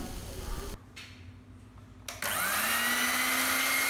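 Electric hand mixer whipping cream in a glass bowl. After a silent gap, the motor starts about two and a half seconds in, rises in pitch as it spins up, then runs steadily.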